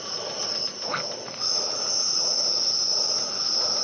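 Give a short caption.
Hospital jet nebulizer hissing steadily, with a high, even whine, as the medicated mist is driven through the corrugated mouthpiece tube.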